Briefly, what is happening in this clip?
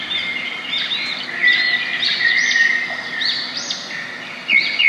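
Many small birds chirping and singing together, a dense chorus of short overlapping calls and trills.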